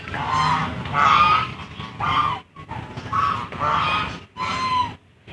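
A flock of white domestic geese honking, short calls one after another every half second to a second, falling quiet near the end.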